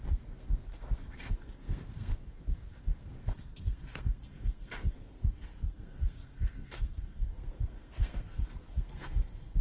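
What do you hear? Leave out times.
A climber's footsteps on a snowy ascent.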